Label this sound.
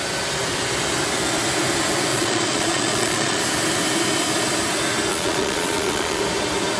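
car engine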